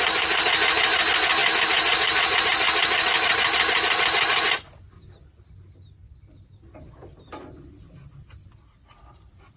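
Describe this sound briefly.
Powered grease gun pumping grease into the tractor's grease fittings, in three runs of rapid, even clatter.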